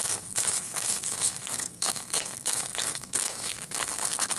Sound effects > Human sounds and actions
sinking some cereal in the milk with a wood spoon